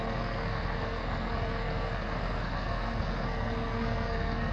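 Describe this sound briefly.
Kenworth T800 dump truck's Caterpillar C10 diesel running steadily.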